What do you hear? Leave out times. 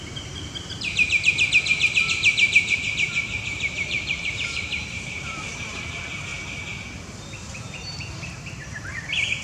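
Forest chorus of rapid, high trilling calls, some short and some long, overlapping one another.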